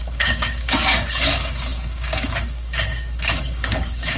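A metal utensil clinking and scraping in a wok as blue crabs are stirred, scattered light knocks at an uneven pace.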